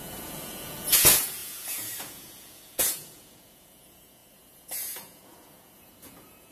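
Pneumatic valves and cylinders of an HDPE bottle blow molding machine venting compressed air: a steady hiss, then a series of short, sharp air blasts, the loudest about half a second in, the last faint one near the end.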